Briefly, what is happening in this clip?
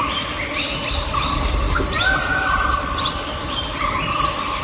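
Insects trilling steadily in a high, rapidly pulsing drone, with scattered short chirps underneath.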